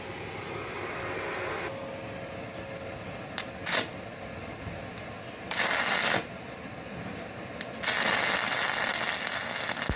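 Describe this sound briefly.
Stick (MMA) welding arc from a small inverter MIG/MMA/TIG 160 A welder.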